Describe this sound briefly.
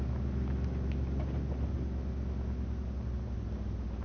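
2019 Mercedes G350's engine running steadily at low revs as the SUV crawls over rocks, a low even hum.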